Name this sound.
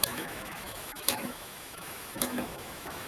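computer mouse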